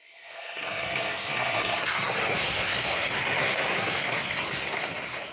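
Running water like a stream, fading in over about a second, running steadily, then cutting off suddenly near the end. A short knock comes just before it at the very start.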